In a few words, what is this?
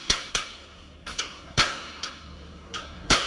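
metal banging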